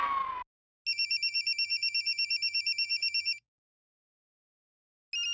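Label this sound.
siren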